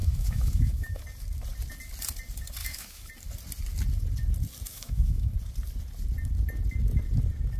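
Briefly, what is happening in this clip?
A herd of goats moving over a rocky hillside, a small bell clinking on and off in a high tone, over a steady low rumble.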